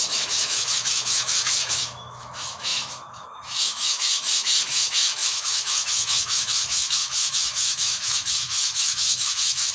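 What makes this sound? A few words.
sandpaper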